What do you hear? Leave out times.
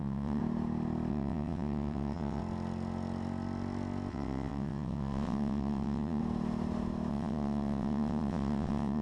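Buell Blast motorcycle's single-cylinder engine running on the road, freshly fitted with a new carburetor jet kit.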